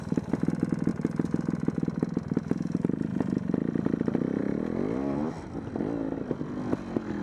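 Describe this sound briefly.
Trials motorcycle's single-cylinder engine running at low revs while picking its way over rough ground.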